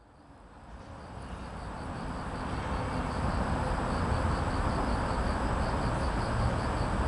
대한민국 서울특별시 서초구 반포본동 1107 - Banpo Jugong Apartment, Cricket, Street
Banpo Jugong Apartment, Cricket, Street
반포주공1단지, 저녁, 풀벌레, 자동차
8 September, 17:59